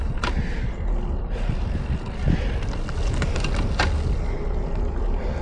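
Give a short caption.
Steady wind rumble on the microphone of a camera on a moving road bike, mixed with the rolling noise of the tyres on asphalt, with a few sharp clicks and knocks now and then.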